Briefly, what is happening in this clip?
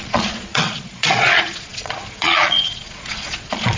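Metal spoon stirring and scraping a tuna and tomato filling around a hot frying pan in irregular strokes, with occasional sharp knocks against the pan, over a sizzle of frying.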